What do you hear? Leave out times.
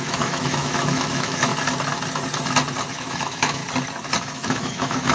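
Electric meat grinder running steadily, its motor humming while the auger crushes crumbly coloured material, with many scattered crunching clicks.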